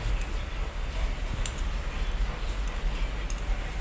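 A few faint clicks of knitting needles as stitches are worked, over a low steady hum; otherwise near silence.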